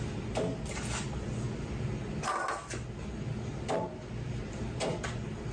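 Light knocks and clinks of a utensil against a glass baking dish as breaded chicken nuggets are handled, about nine short taps spread irregularly, some ringing briefly, over a steady low hum.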